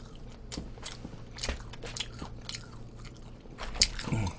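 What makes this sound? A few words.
fried chicken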